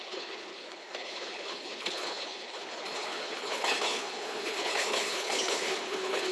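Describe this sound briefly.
A JR West 381 series electric limited express train approaching and running past close by, growing steadily louder. Its wheels clatter over rail joints and points in a run of sharp clicks, over a steady whine.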